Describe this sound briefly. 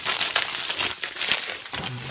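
Ground meat frying in a frying pan: a steady sizzle full of fine crackles, with a few sharper pops.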